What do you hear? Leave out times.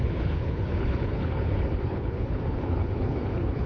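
Airbus A320-200 jet airliner at takeoff power, rolling past and climbing away.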